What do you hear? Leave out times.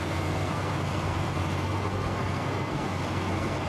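Heavy diesel engines of a Mercedes-Benz SK dump truck stuck deep in mud and of the machines freeing it, running steadily and loudly.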